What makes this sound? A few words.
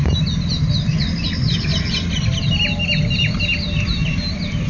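bird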